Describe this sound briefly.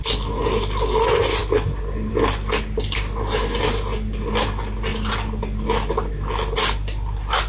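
Close-up eating sounds: khanom jeen rice noodles being slurped and chewed, with many short wet mouth clicks and smacks.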